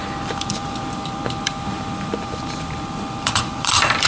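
A metal knife tool pressing on a circuit board inside a plastic sensor housing: a few faint clicks, then a quick run of sharp plastic clicks and snaps near the end as the board is pushed out of its clips.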